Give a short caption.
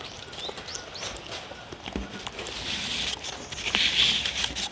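A dog eating from a paper plate: small chewing and licking clicks throughout.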